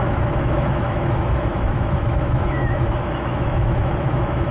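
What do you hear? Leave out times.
Steady low rumble of wind on an outdoor nest-cam microphone.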